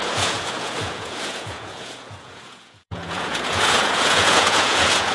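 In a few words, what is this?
drink cans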